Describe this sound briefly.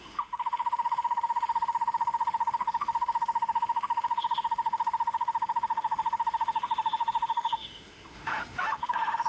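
Takur bukit barbet calling: a loud, fast run of repeated notes on one steady pitch, going on in long trains broken by several short pauses, with a few higher notes over it.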